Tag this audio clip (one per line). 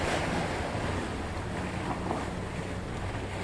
Rocks
Wall
Adriatic
Waves
Ocean
Beach
Splash
Sea